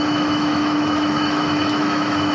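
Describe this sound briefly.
Herbert No. 7 Preoptive turret lathe running under power: a steady machine hum with one strong low tone and fainter higher steady tones above it, even throughout.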